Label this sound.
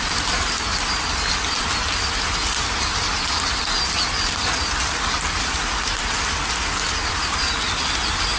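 ambient noise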